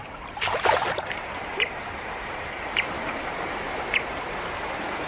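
River water running with a steady hiss. A short high chirp from a small animal repeats about every second, and there is a brief noisy burst a little under a second in.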